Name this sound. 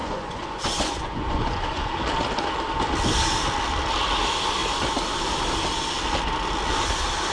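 wind noise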